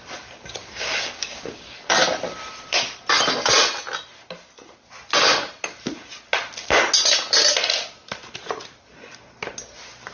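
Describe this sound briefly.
Hover-1 Buggy kit parts being unpacked and handled.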